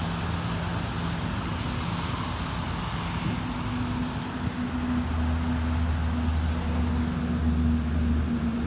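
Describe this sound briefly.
Interjet airliner's jet engines on landing at runway 23: a steady rumble with a high whine that wavers in pitch.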